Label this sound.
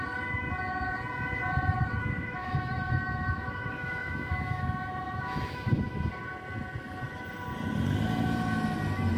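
siren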